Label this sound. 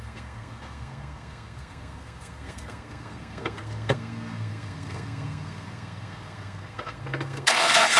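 car engine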